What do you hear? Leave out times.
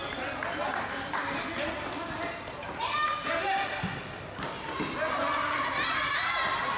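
Futsal game in play: the ball thudding off players' feet and the hard court, with players calling out to each other.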